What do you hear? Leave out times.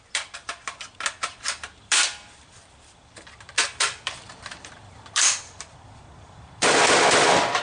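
Metallic clicks and clacks of a Colt 723 carbine being handled.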